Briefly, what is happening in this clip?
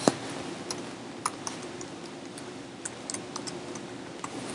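Typing on a computer keyboard: faint, irregular keystroke clicks coming in short runs.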